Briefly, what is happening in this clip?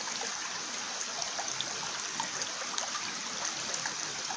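Shallow mountain stream flowing over rocks: a steady rush of water with small trickles and splashes scattered through it.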